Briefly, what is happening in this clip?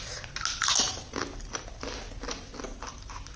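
A person chewing and crunching a mouthful of food close to the microphone.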